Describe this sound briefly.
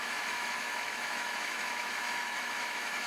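Bridgeport vertical milling machine running.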